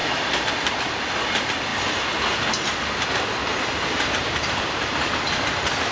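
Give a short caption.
Freight train of boxcars and tank cars rolling past, a continuous rumble of wheels on rail with clickety-clack over the joints.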